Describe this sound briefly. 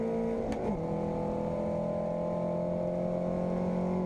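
Vauxhall Firenza race car's engine heard from inside the cockpit under hard acceleration, its pitch climbing steadily in each gear.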